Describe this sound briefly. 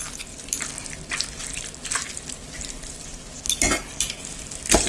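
Two metal forks pulling apart smoked pork on a ceramic plate: irregular clinks and scrapes of the tines against the plate.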